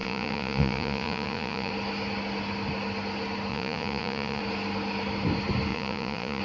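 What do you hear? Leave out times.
Zoomlion truck crane's diesel engine running steadily with a constant hum.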